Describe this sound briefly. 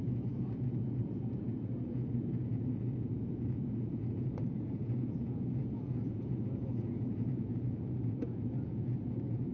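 Steady airliner cabin noise in flight: a constant low rumble of the jet engines and airflow, heard from inside the passenger cabin.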